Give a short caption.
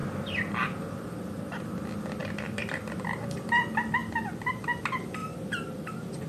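Budgerigar chattering.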